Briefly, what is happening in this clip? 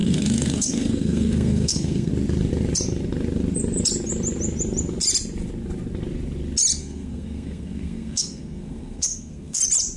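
Little spiderhunter (sogok ontong) calling.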